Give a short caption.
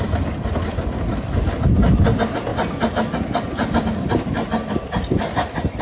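A 2 ft narrow-gauge steam locomotive hauling carriages past at low speed, with steam noise and the rapid, regular clicking of the train running along the track.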